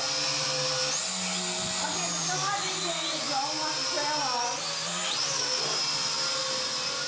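Snaptain S5C quadcopter's small motors and propellers whining in flight, the pitch jumping up about a second in and dropping back a couple of times as the throttle changes.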